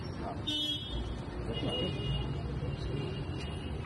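A metal bell struck about a second in, ringing briefly with several high tones, then a thinner steady high ring through the second half, over crowd chatter.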